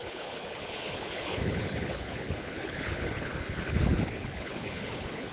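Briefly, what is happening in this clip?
Wind buffeting the microphone in irregular low gusts.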